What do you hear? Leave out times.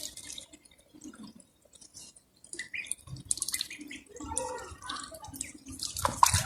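Ducklings dabbling in a small bowl of water, making faint drips, splashes and bill clicks, with a few soft peeps.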